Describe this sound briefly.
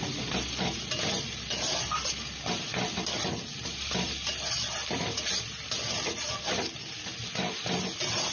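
Cauliflower paratha filling being stir-fried in a pan: a spatula scrapes and knocks against the pan in quick, uneven strokes over a steady sizzle.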